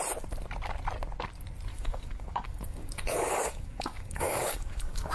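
Three loud slurps of noodles being sucked up off chopsticks into the mouth, each about half a second long. Between them come wet chewing and small clicks.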